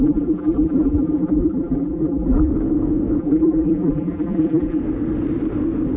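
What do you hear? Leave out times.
Steady rumbling hum of a bicycle rolling along pavement, tyre and road noise mixed with wind on a bike-mounted camera's microphone, with a few small knocks from bumps.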